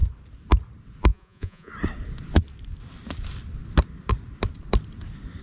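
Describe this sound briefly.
A wooden baton knocking on the spine of a Topps Tahoma field knife to split firewood.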